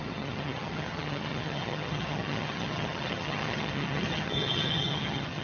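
Steady rush of wind buffeting the microphone and heavy rain, with the car's tyres running through floodwater. A brief high tone about four seconds in.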